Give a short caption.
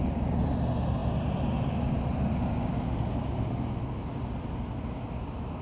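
Military convoy vehicles passing one after another on a road.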